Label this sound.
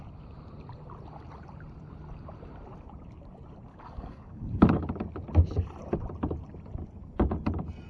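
kayak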